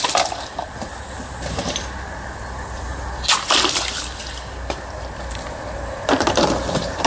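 A soft stainless-steel kitchen knife slashing through water-filled plastic bottles: a sharp crack as the blade cuts the plastic at the start and again about three and a half seconds in, with water splashing out.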